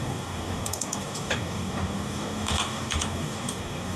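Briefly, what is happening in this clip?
Keystrokes and clicks on a computer keyboard.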